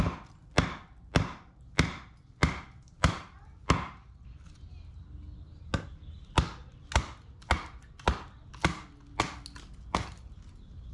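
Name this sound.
knife chopping wood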